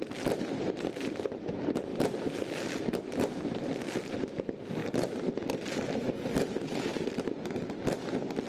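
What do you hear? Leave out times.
New Year's Eve consumer fireworks and firecrackers going off at many places across a town at once: a dense, unbroken stream of crackling and bangs that never pauses.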